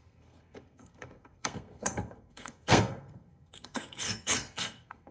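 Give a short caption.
Clinks and knocks of a metal ditch-light bracket and its screw being fitted at a truck's hood hinge.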